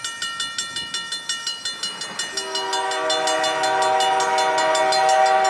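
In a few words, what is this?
train horn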